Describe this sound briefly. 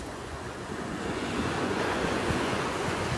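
Small surf breaking and washing up over a sandy beach.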